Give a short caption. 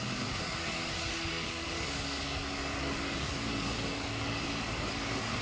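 Airbus A320 jet engines at taxi power, a steady rumble with an even hiss.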